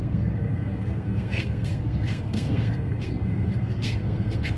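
Water splashing and dripping in several short bursts as a wet fishing net is hauled by hand out of the river into a wooden boat, over a steady low hum.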